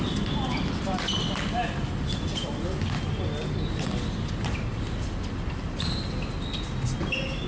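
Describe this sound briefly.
Basketball bouncing on a hard outdoor court: a handful of separate sharp thuds at uneven intervals, with players' voices in the background.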